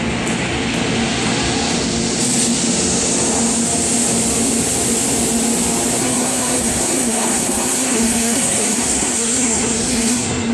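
Minimal techno played loud over a club sound system, in a breakdown: a low held drone carries on while the sharp ticking of the beat stops and a white-noise sweep swells in about two seconds in, stays up and falls away near the end.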